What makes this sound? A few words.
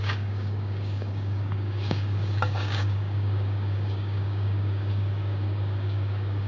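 kitchenware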